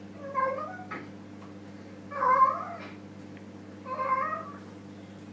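A cat meowing three times in short, talking-like calls about two seconds apart while eating from its bowl with its mouth full; the middle call is the loudest.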